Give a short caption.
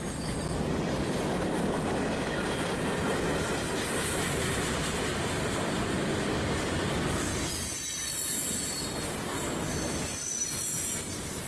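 Freight cars rolling past close by: a steady rumble and rattle of steel wheels on rail.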